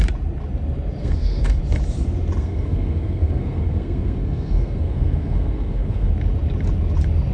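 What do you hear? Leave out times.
Car driving: a steady low rumble of road and engine noise, with a few brief clicks or knocks.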